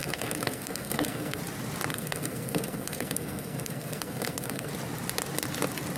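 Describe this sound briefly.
Logs burning in a fireplace, crackling with many sharp, irregular pops and snaps over a steady soft hiss of the flames.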